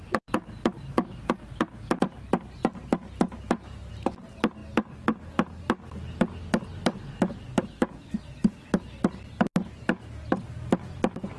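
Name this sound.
cleaver chopping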